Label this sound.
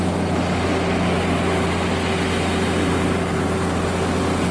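truck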